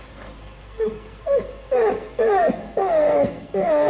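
American Staffordshire terrier whining: a run of about six short, wavering cries starting about a second in. The dog is still groggy from general anaesthesia.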